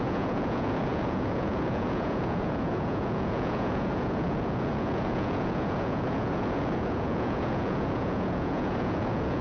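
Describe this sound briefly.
Loud, steady rush of wind and airflow over the microphone of an action camera riding on an EasyStar RC model plane in flight, a dense rumble with no clear motor tone standing out.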